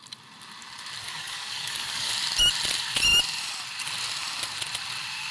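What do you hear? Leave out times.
Bicycle riding: scattered clicks and rattles.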